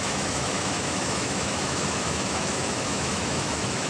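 Steady monsoon rain, heard as an even, unbroken hiss.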